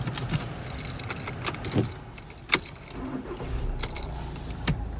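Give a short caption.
A car's engine idling as a low, steady rumble.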